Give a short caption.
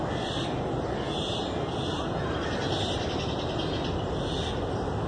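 Birds calling over and over above a steady outdoor background noise, broken by three sharp clicks.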